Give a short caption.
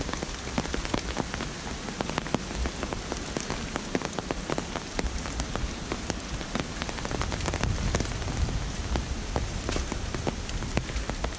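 Steady rain falling on leaves and wet paving, with a dense patter of close individual drop hits.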